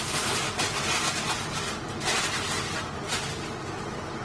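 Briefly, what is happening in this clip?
Aluminium foil crinkling and rustling as it is folded around food, in uneven crackles.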